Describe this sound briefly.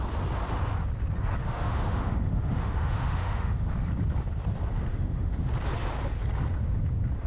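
Wind rushing over the microphone of a skier going fast downhill, a steady low rumble.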